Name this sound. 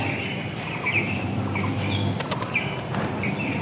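bird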